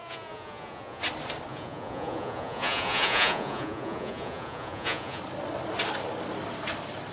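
A pick striking hard, dry earth again and again, about once a second, over a steady low hum.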